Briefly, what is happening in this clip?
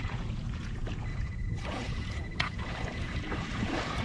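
Shallow seawater sloshing and swirling as a hand and a pinpointer probe the sandy, weedy bottom, over a constant low rumble on the microphone.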